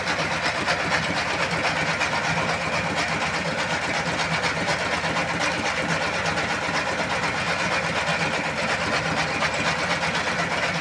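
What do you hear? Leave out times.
Single-cylinder S1115 diesel engine running steadily with an even, fast clatter that does not change. The engine still smokes heavily and burns oil after new piston rings, connecting rod, bearings, piston pin and injector nozzle.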